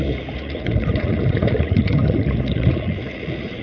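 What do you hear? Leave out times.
Underwater gurgling of air bubbles exhaled from hose-diving regulators.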